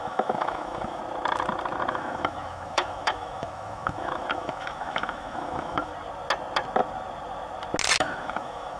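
Camera handling noise: scattered sharp clicks and taps, two of them in quick pairs, over a faint steady hiss. A louder brief rub or knock comes near the end.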